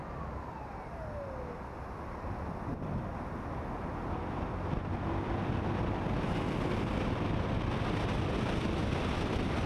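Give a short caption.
Wind buffeting an action camera's microphone on a moving motorcycle, mixed with engine and road-traffic noise.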